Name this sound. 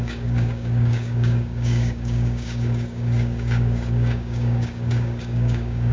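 hum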